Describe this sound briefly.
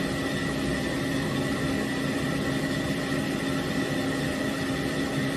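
Stand-mounted pet grooming dryer blowing steadily: an even rush of air over a constant motor hum and a thin high whine.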